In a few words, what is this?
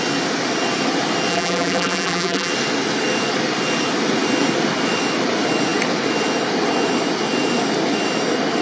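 ambient noise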